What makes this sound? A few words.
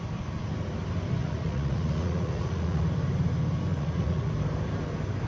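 engine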